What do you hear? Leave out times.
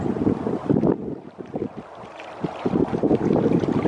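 Wind buffeting the microphone: a low, uneven rumble that comes and goes in gusts.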